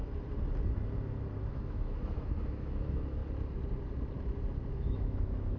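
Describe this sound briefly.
Motorcycle engine running steadily while riding, with wind and road noise, heard from the rider's own bike.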